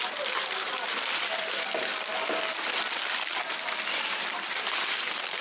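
Stiff clear plastic packaging on bagged fishing lures crinkling and rustling as a hand handles it, with many small clicks and taps.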